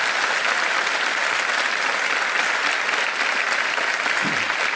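A large audience applauding steadily, many hands clapping together.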